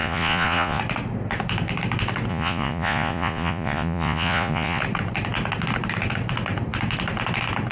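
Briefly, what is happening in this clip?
Continuous fast typing on a modded Jargo TKL mechanical keyboard with hand-lubed Outemu Milk Peach switches, double-shot PBT keycaps, lubed stabilizers and foam and tape mods: a dense, steady stream of keystrokes, with a couple of brief pauses.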